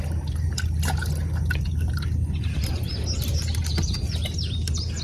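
Outdoor wildlife calls: scattered short chirps and clicks, with a quick run of falling chirps about three and a half seconds in, over a steady low rumble.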